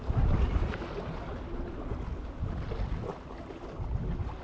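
Wind buffeting the microphone in low rumbling gusts over the wash of small sea waves against shoreline rocks.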